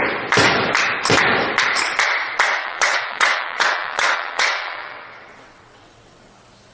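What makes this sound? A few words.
clapping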